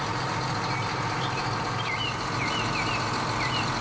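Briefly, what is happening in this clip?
Heavy vehicle engine sound, like a truck or tractor diesel, running steadily with hisses and low thumps.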